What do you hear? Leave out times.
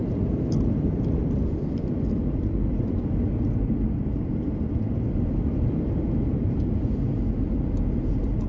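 Mitsubishi Pajero driving along a road, heard from inside the cabin as a steady engine and tyre rumble, with a few faint light clicks.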